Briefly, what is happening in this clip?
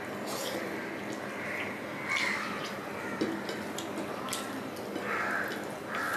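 Hand-eating sounds of rice and fish curry: wet finger-mixing with sharp mouth smacks and clicks from chewing.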